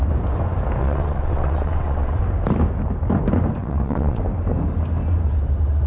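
Aerial fireworks display, shells bursting in a deep steady rumble. From a little under halfway, a quick run of sharp bangs and crackles starts.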